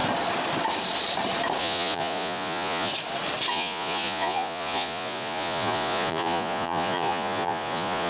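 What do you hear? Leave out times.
Bombardier M5000 light-rail tram passing close by at low speed, a steady rolling hiss with a run of sharp clicks and knocks as its wheels go over rail joints and pointwork.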